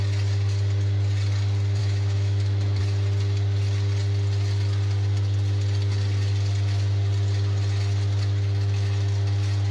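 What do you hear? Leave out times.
Vibrating channel trays of a 24-channel tablet-counting sachet packing machine running, a steady low hum with a faint rattle of the small parts moving along the channels.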